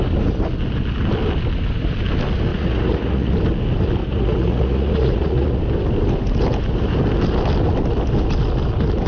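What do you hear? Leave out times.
Steady loud wind noise buffeting the microphone of a mountain bike riding at speed along a trail, mixed with the rush of the tyres over the ground.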